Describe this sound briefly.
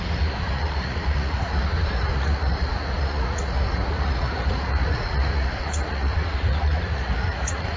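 Outdoor ambience picked up by a bird-feeder camera microphone.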